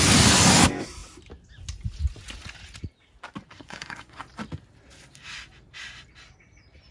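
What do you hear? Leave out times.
Pressure washer jet rinsing a car's alloy wheel, tyre and wheel arch.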